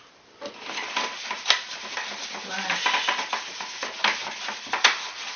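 Acrylic paint being stirred with a little water in an aluminium foil pie tin: a utensil scraping and clicking against the foil, with a few sharper ticks. It is the stuck, partly dried paint being worked loose and thinned.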